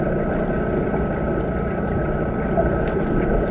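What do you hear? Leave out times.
Underwater pool sound picked up by a submerged camera: a steady rushing of water stirred by finning swimmers, with a constant high hum and a few faint clicks and knocks.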